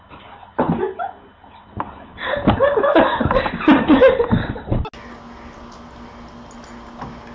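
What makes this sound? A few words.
cat thumps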